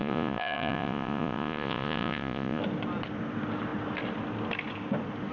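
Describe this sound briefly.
Hardcourt bike polo play on concrete: scattered sharp clacks of mallets striking the ball and knocking the ground, over a steady background.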